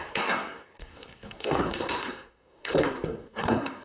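A pair of 12 V lead-acid batteries being pushed into a UPS's plastic case: several bouts of scraping and knocking as the pack slides in.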